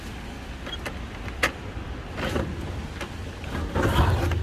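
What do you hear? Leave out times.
A plastic pet carrier being handled while a stray cat is caught in it: two sharp clicks.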